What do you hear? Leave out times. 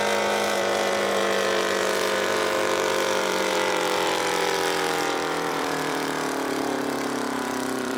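Oliver 1950 tractor's Detroit Diesel 4-53 two-stroke diesel running flat out under heavy load as it drags a tractor-pull sled.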